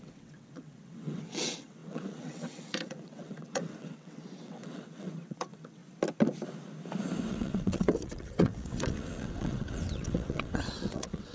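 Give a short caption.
Wind buffeting the microphone and small waves slapping against a kayak hull, with gusts of low rumble and scattered sharp clicks and knocks.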